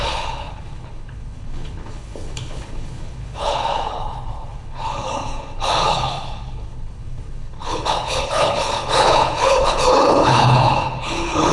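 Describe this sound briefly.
A man's loud, deliberate breathing performed as part of a piece.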